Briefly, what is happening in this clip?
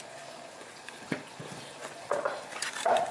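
Irregular knocks and clatter of kitchen work: utensils, dishes and food being cut on a board, with quiet gaps between.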